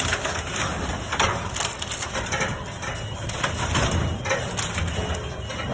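Wooden pallets cracking and splintering in a continuous crackle as a truck-mounted compactor's hydraulic plate presses them down into a dumpster, with the machine running underneath.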